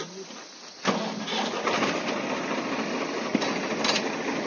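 Tractor engine starting about a second in, then running steadily.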